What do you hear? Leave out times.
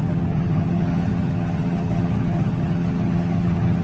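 Mercedes OM642 3.0-litre V6 diesel running steadily at a raised, held engine speed during a forced diesel particulate filter regeneration, heard close at the tailpipe as a constant, even exhaust drone.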